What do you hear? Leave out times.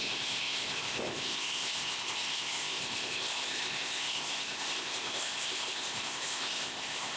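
Mil Mi-17 helicopter's twin turboshaft engines running, a steady loud turbine noise with faint high whines slowly rising in pitch.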